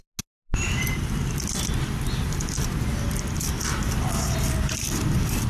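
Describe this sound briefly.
Small river fish being scaled by hand against a fixed cutting blade: irregular light scraping and clicking as the scales come off.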